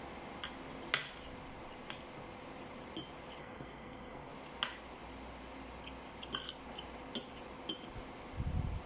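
Metal spoon and fork clinking and scraping against ceramic bowls while eating rice: about eight short, sharp clinks at irregular intervals, a couple of them louder. Near the end there is a low, dull rumble of handling noise.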